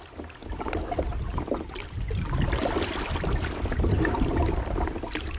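Kayak paddle strokes splashing and dripping water, blade after blade, with a low wind rumble on the microphone.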